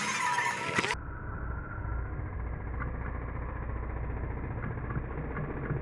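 Motor scooter engine idling: a low, steady rumble, muffled, that starts abruptly about a second in.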